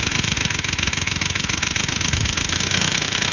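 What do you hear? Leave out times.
A home-built three-cylinder compressed-air engine running steadily under load as it drives a lawnmower: a rapid pulsing of exhaust air with a continuous hiss.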